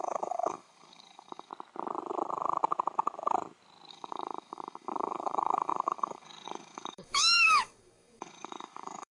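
Domestic cat purring in repeated breaths with short pauses between them, and one short meow that rises and falls in pitch about seven seconds in, the loudest sound here.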